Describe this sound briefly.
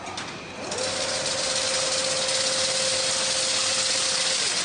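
Automatic chain link fence machine running through its weaving cycle.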